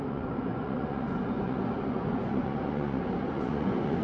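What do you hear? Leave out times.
Tokyo Metro Namboku Line train arriving and braking to a stop.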